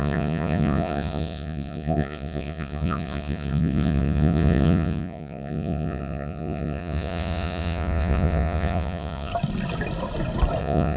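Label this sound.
water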